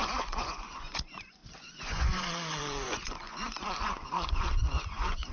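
Repeated short animal calls, goose-like honks, running throughout. A sharp click about a second in, and a brief hiss with a falling whine in the middle that ends in another click.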